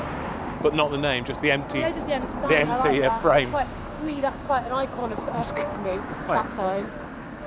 Efford Walk Two: The Royal Marine - The Royal Marine